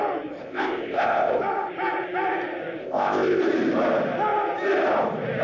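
A large group of men's voices chanting and singing together in a film soundtrack, dipping a little then swelling louder about two and a half seconds in.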